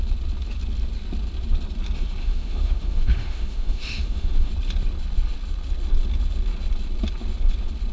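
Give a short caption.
Summer gravity toboggan rolling along its metal trough track, a steady low rumble with scattered light clicks.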